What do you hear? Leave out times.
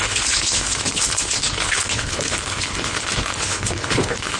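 Fried rice sizzling and crackling in a black wok: a steady fine crackle with scattered louder pops.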